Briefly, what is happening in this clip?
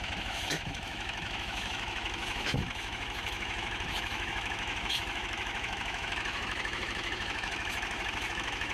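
Swaraj tractor diesel engine running steadily while hauling a loaded sand trailer through deep sand, with a few sharp knocks.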